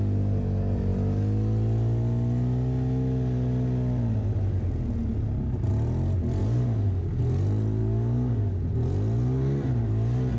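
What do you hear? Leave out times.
Polaris Sportsman 800 Big Boss 6x6 ATV's twin-cylinder engine running at a steady pitch.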